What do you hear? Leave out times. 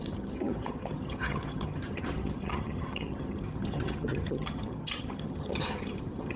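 Close-up eating sounds of a person biting into and chewing fried chicken.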